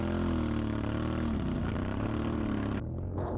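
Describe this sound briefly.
Can-Am Renegade 1000 XXC ATV's V-twin engine towing a snow tube through snow, its pitch rising and falling with the throttle.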